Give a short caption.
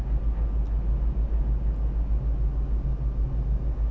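An ASD tug's diesel engines running with a steady low drone.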